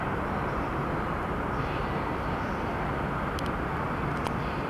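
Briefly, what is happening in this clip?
Steady rumble of a station platform as a JR Keihin-Tohoku Line E233 series electric train pulls out and recedes along the tracks.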